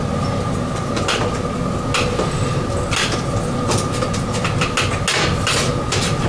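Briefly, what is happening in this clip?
Irregular light clicks and knocks of metal-framed stained-glass panels being handled and fitted together by hand.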